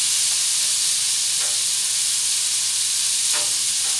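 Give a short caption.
Raw chicken pieces sizzling on a hot propane flat-top griddle.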